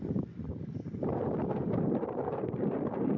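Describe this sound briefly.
Wind buffeting the microphone: an uneven, gusting rumble that rises and falls throughout.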